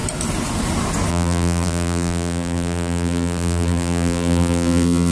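Passing road traffic, a vehicle's engine hum drawing closer and growing louder toward the end. A metal spoon clicks lightly against a plate a few times early on.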